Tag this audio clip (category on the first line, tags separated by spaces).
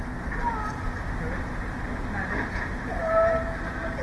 Soundscapes > Nature
phenological-recording raspberry-pi field-recording alice-holt-forest nature soundscape Dendrophone sound-installation artistic-intervention weather-data modified-soundscape natural-soundscape data-to-sound